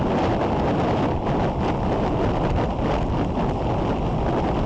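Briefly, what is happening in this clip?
Loud, steady wind rushing over the microphone of a camera on a moving motorcycle, with the motorcycle's running and road noise beneath it.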